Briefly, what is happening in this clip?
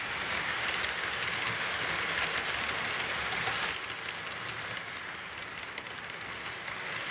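HO scale model freight cars rolling past on the track, their wheels giving a steady rolling rattle that swells and fades as the cars go by, with a couple of brief sharp squeaks.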